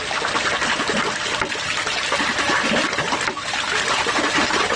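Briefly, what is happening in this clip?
Water boiling in a frying pan, stirred and scooped with a steel ladle: a steady bubbling hiss with many short sharp clicks scattered through it.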